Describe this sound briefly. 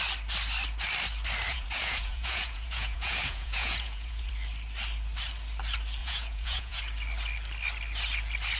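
Swiftlet colony roosting calls (suara inap), the recording played in swiftlet houses to lure the birds to settle.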